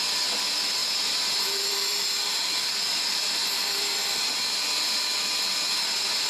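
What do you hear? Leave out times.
CNC lathe machining a brass part: a steady, high-pitched whine and hiss of the cutting tool and spindle.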